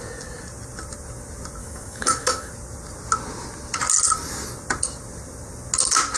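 Scattered metallic clicks and clinks of a ratchet driver and socket being worked and pulled off a tank-band bolt's nut. A few single clicks come first, then two quick clusters about three and a half and five and a half seconds in.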